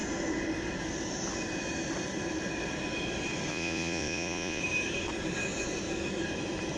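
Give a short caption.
Steady high whine over a low hum, the sound of running aircraft or ramp machinery on an airport apron, with some low rumble.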